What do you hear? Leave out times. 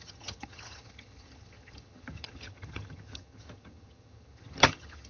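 Hands squishing, stretching and poking a large mass of glossy slime: irregular sticky crackles and sharp pops.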